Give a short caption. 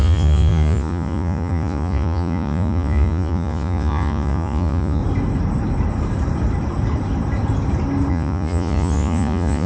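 Steady pouring and trickling of water in a garden pond.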